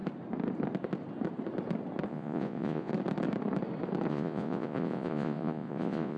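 Fireworks display going off in a rapid, unbroken barrage of bangs and crackles, many reports a second.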